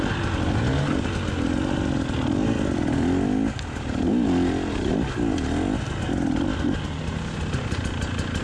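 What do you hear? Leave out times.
Enduro motorcycle engine being ridden off-road, revving up in repeated surges and dropping back between them.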